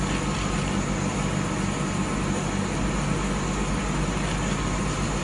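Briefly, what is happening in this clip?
Steady low hum of vehicle engines in slow road traffic.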